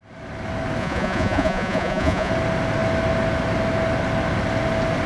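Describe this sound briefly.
Work trucks with suction hoses running steadily: engine rumble under a constant, even whine from their pump machinery.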